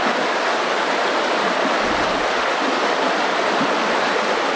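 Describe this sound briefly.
Pitkäkoski rapids on the Vantaa River, water rushing over the rapids in a steady, even roar.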